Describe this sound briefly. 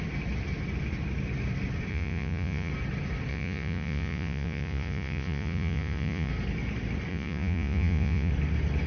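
Engines of classic cars and hot rods running as they drive slowly past one after another.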